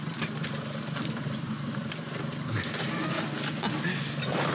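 Outboard boat engines idling with a steady low hum, under faint clicks from a two-speed Shimano reel being hand-cranked. A short rush of noise comes near the end.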